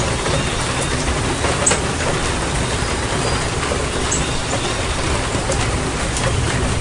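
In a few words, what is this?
rain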